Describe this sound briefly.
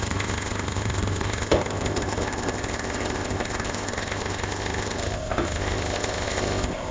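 Mahindra 295 DI Turbo tractor's diesel engine running steadily at raised speed while its hydraulics tip a loaded trailer, with three short sharp knocks.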